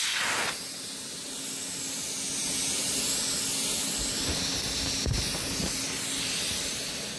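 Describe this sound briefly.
Everlast PowerPlasma 82i plasma cutter at 20 amps and 70 psi, piercing and cutting thin sheet steel.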